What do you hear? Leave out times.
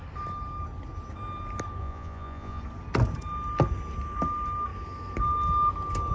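A vehicle's reversing alarm beeping steadily, a single-pitched beep repeating at an even pace. Under it runs a low rumble with a few knocks.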